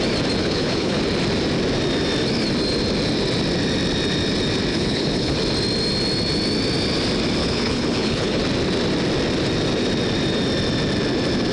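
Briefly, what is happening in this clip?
Honda VFR 800's V4 engine running under way, heard from the bike's onboard camera and largely buried under a loud, steady rush of wind noise. A faint whine rises and falls slowly with road speed.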